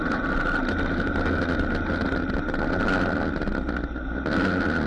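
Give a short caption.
Small two-stroke moped and motorcycle engines running at road speed, heard on board, their pitch rising and falling several times with throttle and gear changes, over heavy wind rumble on the microphone.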